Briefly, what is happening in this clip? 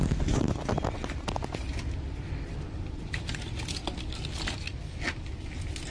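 Dry kindling sticks and tinder being handled and laid in a round metal tray to build a fire: scattered light clicks and knocks of wood, with scratchy crinkling of the dry tinder.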